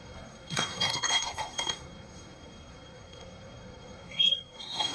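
Lever-arm guillotine paper cutter working: its metal blade arm rattles as it is swung up about a second in, gives one sharp ringing metallic clink about four seconds in, then the blade comes down with a swish as it shears a strip off a sheet of board near the end.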